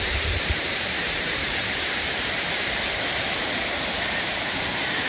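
Steady rushing of water, an even waterfall-like hiss, with a few low bumps near the start.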